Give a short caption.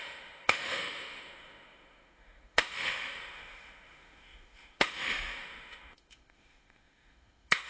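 Gunfire.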